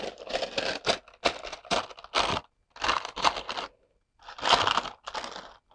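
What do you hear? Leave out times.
Baking-paper liner in a tin mould crinkling and rustling in irregular bursts as sweet yeast dough is pressed into it by hand.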